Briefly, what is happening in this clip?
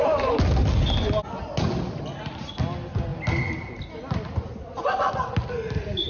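Volleyball game sounds: a ball being struck and bouncing on the court, with players' voices and shouts and a few short high sneaker squeaks on the wooden floor, echoing in the sports hall.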